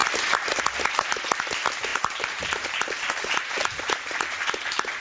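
Applause, with the seated panelists among those clapping: many quick overlapping claps that keep up steadily and taper off near the end.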